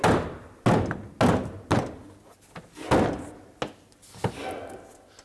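Gloved hands striking the plastic interior trim panel of a 2008 Chevy Equinox liftgate, snapping its push clips back into place: about seven sharp thunks at uneven intervals.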